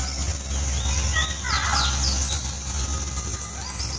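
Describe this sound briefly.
Songbirds calling over a steady low rumble.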